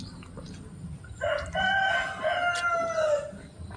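A rooster crowing once, about two seconds long, starting about one and a half seconds in, its last note drawn out and falling.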